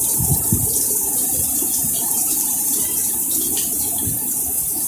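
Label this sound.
rain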